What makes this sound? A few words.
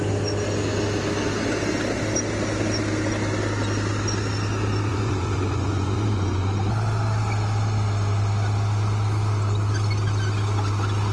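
bulldozer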